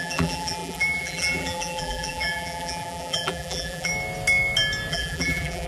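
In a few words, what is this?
chimes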